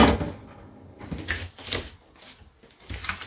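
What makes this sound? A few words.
water tap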